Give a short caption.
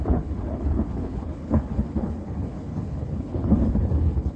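Thunder.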